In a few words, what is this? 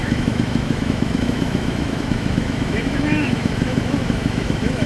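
motorcycle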